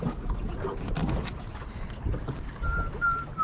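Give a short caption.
Wind buffeting the microphone and water slapping around a drifting boat, with scattered knocks.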